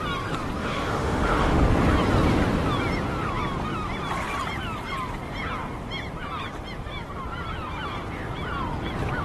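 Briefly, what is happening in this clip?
A flock of waterbirds calling continuously in short honking notes, with the wash of waves swelling and breaking a few times.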